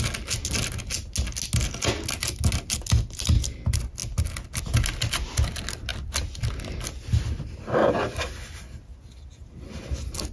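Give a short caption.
Hundreds of small, smooth magnetic ferrite pebbles clicking against each other and the metal tin as fingers press and stir them.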